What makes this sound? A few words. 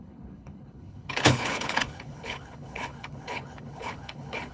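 printer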